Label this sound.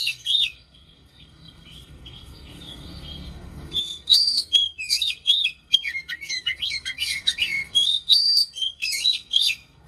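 magpie-robin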